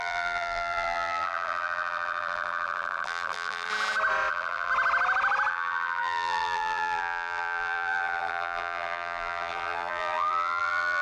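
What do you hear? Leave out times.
Several police and fire engine sirens sounding at once, long rising and falling wails overlapping one another.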